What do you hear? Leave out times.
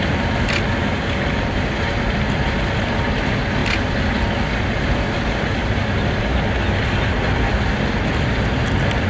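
Steady low rumble of outdoor background noise, with a handful of faint sharp taps scattered through it.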